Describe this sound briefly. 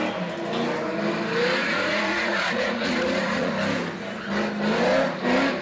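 A car's engine revving hard while its tyres squeal and skid in a burnout.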